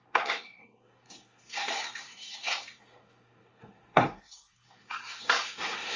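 Plastic-wrapped Ultra Pro toploader packs rustling and crinkling as they are handled, in several short bursts, with a sharp knock about four seconds in.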